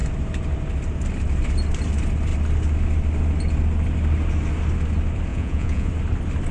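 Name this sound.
vehicle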